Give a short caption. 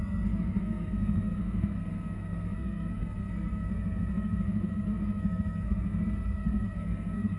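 Bell 206 JetRanger helicopter heard from inside the cabin in cruise flight: a loud, steady rotor and turboshaft engine drone with a thin, steady high whine over it.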